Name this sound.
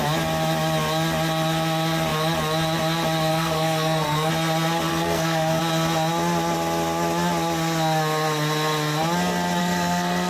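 chainsaw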